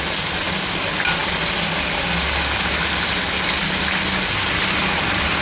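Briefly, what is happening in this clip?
Oil sizzling steadily as square pieces of dough deep-fry in a pan.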